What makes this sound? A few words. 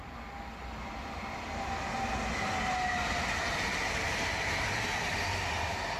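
train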